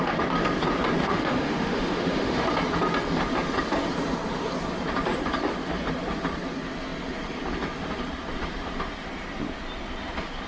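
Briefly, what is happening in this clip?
Wheels of a train of passenger coaches clicking over rail joints as it passes and draws away, with a steady rumble beneath.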